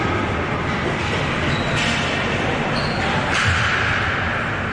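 Echoing din of an indoor ball hockey game: ball and sticks on the floor, shuffling feet and indistinct voices, with a hissing rush a little past halfway.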